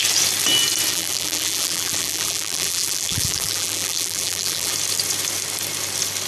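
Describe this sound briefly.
Slices of a steamed leaf-and-chana-dal roll shallow-frying in refined oil in a metal wok: a steady crackling sizzle that eases gradually.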